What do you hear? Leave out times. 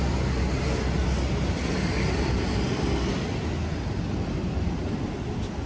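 City street ambience: a steady low rumble of road traffic.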